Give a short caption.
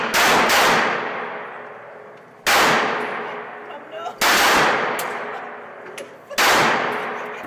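Semi-automatic pistol shots at an indoor range, about twenty at an uneven pace, sometimes two or three in quick succession, each one loud and sharp with a long ringing echo off the concrete walls.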